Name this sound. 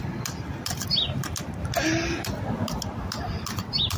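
screwdriver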